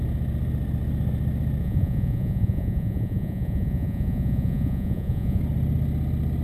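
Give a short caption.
Indian motorcycle's V-twin engine running steadily under the rider, picked up by a camera mounted on the bike.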